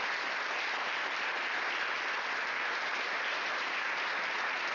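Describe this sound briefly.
Audience applauding steadily, with the speaker clapping along.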